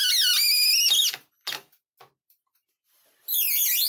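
Cordless drill driving screws into a plywood cabinet frame in two bursts, a long one at the start and a shorter one near the end, with a high whine that wavers and slides in pitch. A couple of light knocks come between the bursts.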